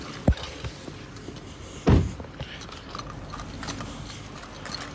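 Two short thumps about a second and a half apart, the second louder, over a low steady background.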